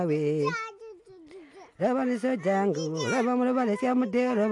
Margaret Munkuli records her mum, Ester Munenge singing a lullaby for a boy (...you can hear the little boy's reactions in the background...). Such songs are created by mothers for their children and usually sung while the mother is working, baby on her back, in the fields, fetching water, or working at home. Today the custom is slowly getting lost and it’s mainly the older women who can still sing such songs to please and calm a baby.
a recording from the radio project "Women documenting women stories" with Zubo Trust, a women’s organization in Binga Zimbabwe bringing women together for self-empowerment.
Zimbabwe